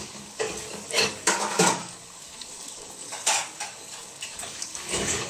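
A samosa deep-frying in hot oil in a steel wok, giving a steady sizzle. A metal utensil clinks and scrapes against the pan several times, more often near the end.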